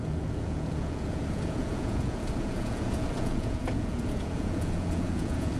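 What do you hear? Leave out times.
Fiat Coupé 20V Turbo's turbocharged inline five-cylinder engine heard from inside the cabin at gentle, part-throttle pace.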